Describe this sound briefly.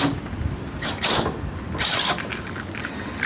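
Cordless impact gun with a 10 mm socket running in several short bursts, backing off nuts.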